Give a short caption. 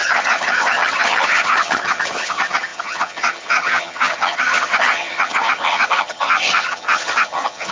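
A flock of domestic geese and Indian Runner ducks calling together, goose honks and duck quacks overlapping in quick succession without a break.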